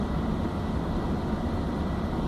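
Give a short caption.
A car's cabin heater blower fan running at full speed, a steady rush of air with a low rumble from the dashboard vents, blowing warm air fed by a diesel-fired coolant heater.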